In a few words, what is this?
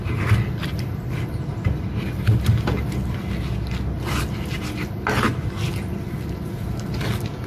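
frying fish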